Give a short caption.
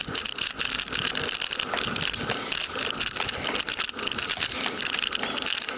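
Bicycle rattling and tyre noise on rough, ring-patterned concrete, picked up by a camera clipped to the bike, so every jolt comes through as dense, constant clicking.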